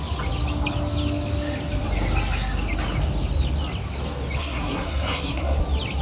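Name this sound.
chicken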